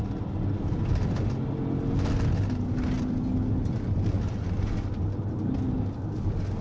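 Police cruiser driving fast on an unpaved road, heard from inside the car: a steady engine hum under rough tyre and road noise, with a couple of short rattling hits about two and two and a half seconds in.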